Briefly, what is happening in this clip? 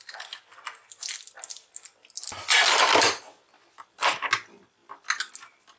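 Sticky tape being peeled off a laptop power-switch circuit board and handled: irregular crackling and tearing in short bursts.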